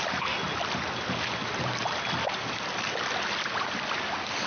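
Small lake waves lapping and trickling at the shoreline, with one sharper plop about halfway through.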